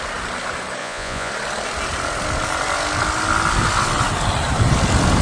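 Keeway Cafe Racer 152's single-cylinder engine pulling away and speeding up, its note rising and growing steadily louder, with wind rush on the microphone.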